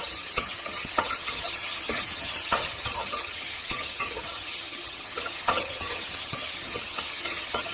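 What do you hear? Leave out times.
Chopped onions sizzling in hot oil in a stainless steel pan, stirred with a metal spatula that scrapes and clicks against the pan now and then. The onions are being softened, not browned.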